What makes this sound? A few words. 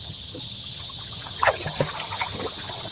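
kayak paddle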